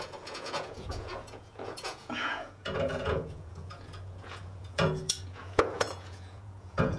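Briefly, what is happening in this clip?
Hot steel rod being bent into a coil around a bar held in a vise, levered round with a steel tube. The metal scrapes and grates in irregular bursts, with a few brief squeaks.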